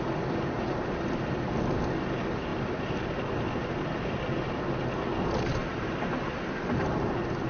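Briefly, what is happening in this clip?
Car driving at road speed: steady tyre and engine noise.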